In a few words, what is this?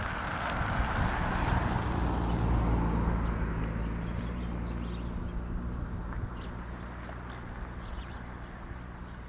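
car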